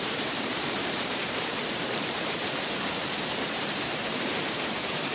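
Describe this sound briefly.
Mountain stream rushing over rocks and small cascades: a steady, unbroken rush of water.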